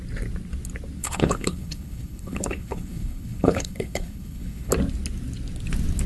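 Close-miked gulps and swallows of water drunk from a glass bottle, heard as four or five short separate sounds, with louder mouth and handling noise near the end.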